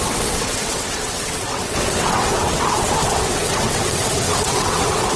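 Steady rain falling, an even hiss with a single sharp tick about four and a half seconds in.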